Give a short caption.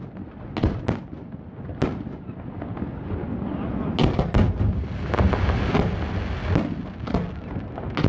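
Aerial fireworks display.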